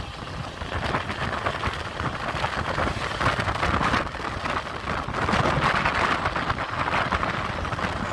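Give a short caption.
Passenger train running, heard from on board: a steady rush of wheel and track noise thick with small clicks and knocks, swelling louder a few times.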